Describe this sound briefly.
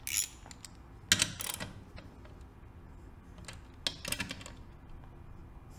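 Hand socket ratchet wrench clicking in short bursts as a bolt is run down in an engine crankcase, with small metal clinks between the bursts.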